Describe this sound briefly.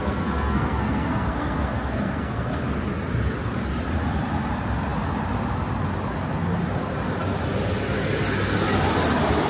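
Street traffic: a low, steady engine hum.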